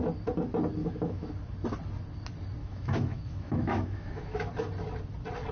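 Handling noise of a man's hands and a small plastic epoxy container on a bare steel car floor pan: a few sharp clicks and knocks. A faint steady tone comes in about four seconds in.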